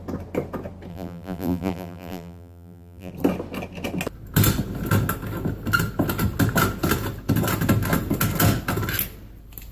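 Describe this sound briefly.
Screwdriver working the screws of a dishwasher's metal junction-box cover loose.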